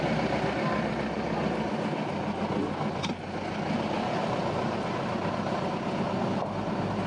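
Safari vehicle driving along a forest track: steady engine and road noise, with a short knock about two and a half seconds in.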